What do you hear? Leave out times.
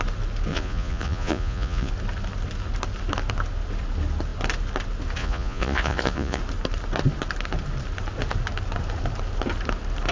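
Raindrops tapping on an umbrella.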